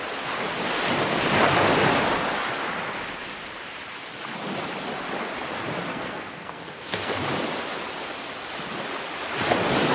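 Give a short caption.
Ocean surf.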